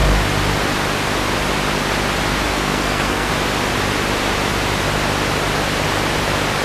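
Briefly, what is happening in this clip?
Steady, even static hiss from a spy camera's audio feed, with no recognisable sound coming through it.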